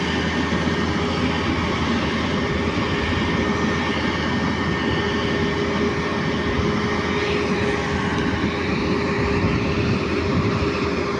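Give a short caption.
Foton dump truck's diesel engine running steadily with a steady whine while its hydraulic hoist raises the tipper body.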